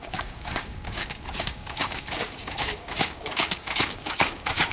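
Hooves of a trotting horse striking wet, puddled arena footing in a steady rhythm, growing louder as the horse comes close.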